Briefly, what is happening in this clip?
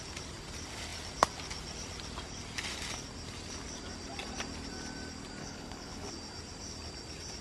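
Insects in the surrounding vegetation trilling steadily at a high pitch, with leaf rustling and a few sharp clicks as hands work through the foliage of a litchi tree, picking stink bugs into a bowl.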